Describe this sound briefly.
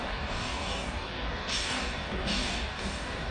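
A train running on the tracks.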